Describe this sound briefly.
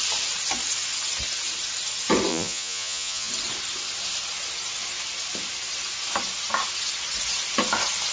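Broccoli, carrots and mushrooms sizzling in hot olive oil in a nonstick frying pan with shrimp, a steady hiss. A spatula stirs them, and the bowl and spatula knock against the pan now and then.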